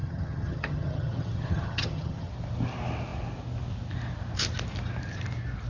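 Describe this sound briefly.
Footsteps through an overgrown yard, heard as faint, irregular crackles and snaps over a low steady hum.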